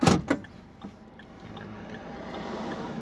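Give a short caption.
Car interior noise while driving: steady engine and road hum.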